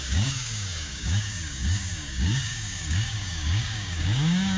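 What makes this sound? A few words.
chainsaw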